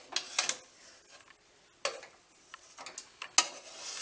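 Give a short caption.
Steel spatula scraping and knocking against a steel kadai and a steel plate as thick rice-and-coconut dough is scooped out: irregular clinks and short scrapes.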